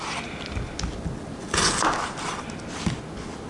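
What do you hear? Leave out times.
Chef's knife chopping crisp bell pepper and onion on a wooden cutting board: runs of quick knocks of the blade on the board with crunchy slicing between them, pausing briefly now and then.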